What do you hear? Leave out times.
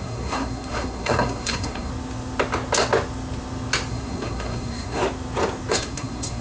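Sherwood CDC-5030 CD changer's metal chassis and plastic parts being handled on a workbench: scattered clicks and knocks.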